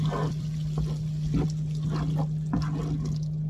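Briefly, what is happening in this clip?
A wooden spatula stirring a wet chickpea-flour scramble in a frying pan.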